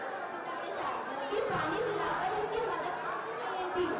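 Several voices chattering over one another, with no single clear speaker.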